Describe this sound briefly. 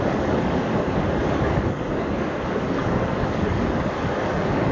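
Ocean surf breaking on a rough limestone coast, with water surging across the rock shelves and spilling off their edges: a steady, dense wash of churning water.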